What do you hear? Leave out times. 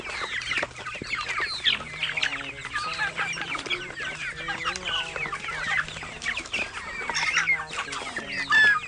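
A large flock of hens and young chickens clucking and chirping without pause while they feed.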